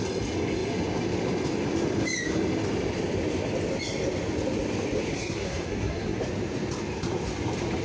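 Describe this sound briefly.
Eight-car ER9M electric multiple unit pulling into a station platform: a rolling rumble with wheels clattering over the rail joints and occasional brief high wheel squeals.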